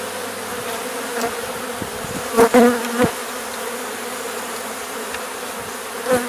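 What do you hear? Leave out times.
Honey bee swarm buzzing around an open hive box: a steady hum, with single bees flying close by and swelling louder for a moment several times.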